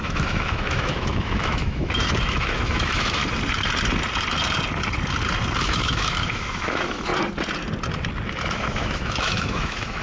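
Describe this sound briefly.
Mountain bike riding down a dry dirt trail: a steady rush of tyres rolling on dirt and the bike rattling, with a few sharp knocks from bumps.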